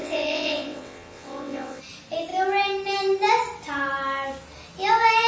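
A young girl singing solo without accompaniment, in phrases of long held notes with short pauses between them.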